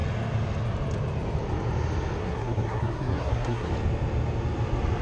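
Wind buffeting an action camera's microphone: a steady low rumble with a hiss over it, the hiss easing off about four and a half seconds in.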